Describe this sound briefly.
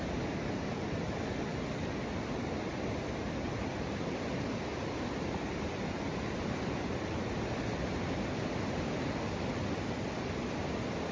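Ocean surf breaking on a sandy beach, heard as a steady, even roar with no single wave standing out.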